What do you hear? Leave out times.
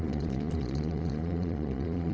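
Steady road and engine noise heard inside a car's cabin while it cruises along a highway.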